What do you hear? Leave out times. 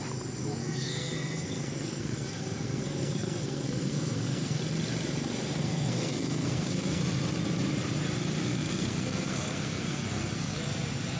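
Outdoor ambience.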